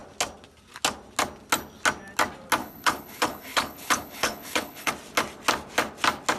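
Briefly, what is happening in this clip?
Claw hammer driving a nail through a split bamboo slat into a wooden post.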